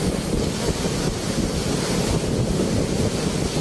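Muddy flash-flood torrent rushing and churning, a loud, steady wash of water.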